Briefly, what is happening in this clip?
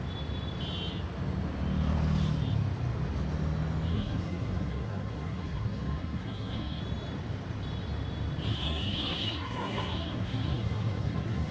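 Diesel-electric locomotive engine droning steadily as an EMD GT38AC runs light at slow speed, over a background of traffic noise.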